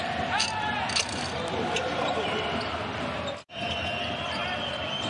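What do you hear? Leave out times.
Basketball game sound in an arena hall: a ball bouncing on the hardwood court with sharp impacts, over steady crowd noise and voices.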